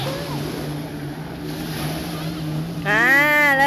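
A baby's loud cry, about a second long, rising and then falling, about three seconds in, over the steady low drone of a boat engine out on the water and the wash of surf. The baby is frightened by the waves.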